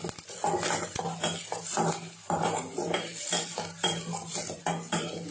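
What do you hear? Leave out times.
A metal spatula scraping and clinking against a stainless steel kadai as onions, garlic and curry leaves are stirred and fried in hot oil, with a sizzle underneath. The sizzle is strongest early on.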